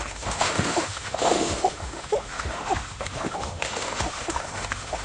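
Irregular splashing and sloshing in shallow muddy water as a large snakehead fish thrashes and bare hands grab at it.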